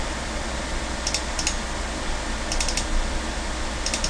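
Computer mouse button clicking in quick double-clicks, a few clusters about a second apart, over a faint steady low hum.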